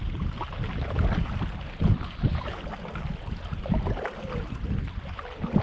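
Stand-up paddleboard paddle strokes, with irregular splashes of the blade entering and leaving the water, over wind buffeting the microphone as a low rumble.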